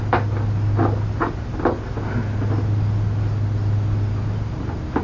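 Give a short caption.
Scattered light clicks and knocks of plastic body panels and fasteners being handled on a mobility scooter's front.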